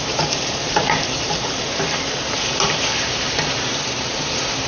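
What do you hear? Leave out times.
Zucchini noodles and shrimp sizzling in olive oil in a frying pan as they are tossed and stirred, with a steady frying hiss and a few sharp clicks against the pan.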